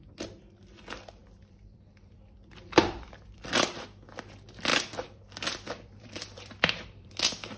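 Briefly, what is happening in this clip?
Crunchy slime being squeezed and worked by hand, giving crisp crackling pops.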